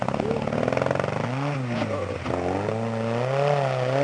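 Rock-crawling buggy's engine revving hard under load as it climbs over rocks. The pitch rises and falls several times and dips briefly about two and a half seconds in, then climbs again; to an onlooker it doesn't sound too well.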